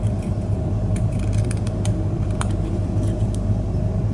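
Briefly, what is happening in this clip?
Steel scissors cutting through hard felt: irregular small crisp snips as the blades close, trimming the lower felt layer close to the stitching.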